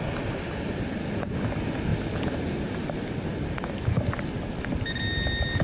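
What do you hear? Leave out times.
Handheld metal-detecting pinpointer beeping in short, even tones as it is held to dug soil.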